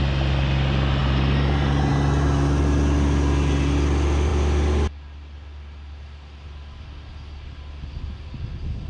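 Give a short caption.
Kubota B2601 compact tractor's three-cylinder diesel engine working under load while pushing wet, slushy snow with a front plow, growing louder as it comes closer.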